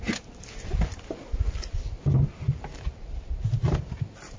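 Handling noise around wooden beehives with footsteps: scattered short rustles and knocks, the loudest a thump a little over two seconds in.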